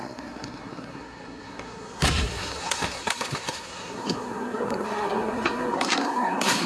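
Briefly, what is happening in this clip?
A low-passing propeller fighter's engine note falling away.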